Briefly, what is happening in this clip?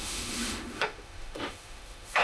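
Knocks, clicks and rubbing from hand-tool work on the valve and pipe fittings above a water heater.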